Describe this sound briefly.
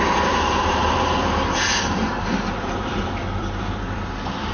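Heavy trucks' diesel engines swelling and fading as they pull through the toll booths, over the steady running of nearby vehicles, with a few short sharp sounds in between.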